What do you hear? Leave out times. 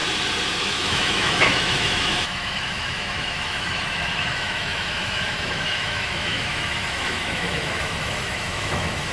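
Steam hissing from an SR U-class 2-6-0 steam locomotive standing in steam, with a few knocks.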